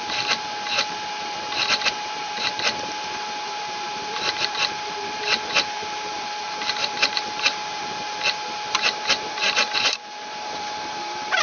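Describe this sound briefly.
Industrial sewing machine with a steady high hum, with irregular short clicks and small clusters of clicks as a suit jacket's lining is worked under the presser foot.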